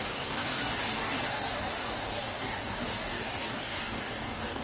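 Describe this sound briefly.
Diesel locomotive passing close by with a passenger train.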